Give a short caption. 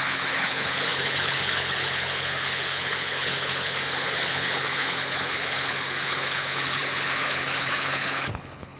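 Chaff cutter and grain grinder running with a steady motor hum.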